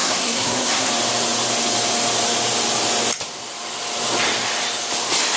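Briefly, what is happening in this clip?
Industrial machinery running with a steady hum and hiss. It works in a repeating cycle.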